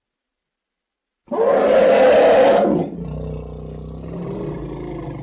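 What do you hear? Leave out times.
A roaring animal call presented as the voice of the extinct North African elephant.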